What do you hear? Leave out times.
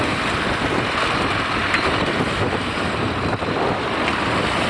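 Scania P440 6x6 dump truck's inline-six diesel engine running steadily as the loaded truck drives slowly through mud.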